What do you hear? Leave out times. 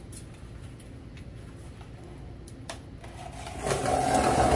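A cardboard shipping box being opened and handled: cardboard flaps folded back and packing rustled.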